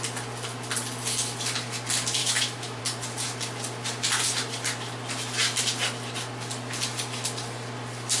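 Foil wrapper of a Pokémon TCG booster pack being torn and crinkled open by hand: a string of irregular crackles and rustles, a few louder ones, over a steady low hum.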